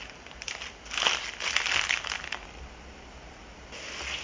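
Plastic zip-top bag crinkling in irregular bursts as hands handle and press it closed over chopped tomatoes. Near the end a steady hiss takes over: tomato and smoked herring sauce bubbling in a frying pan as its lid is lifted.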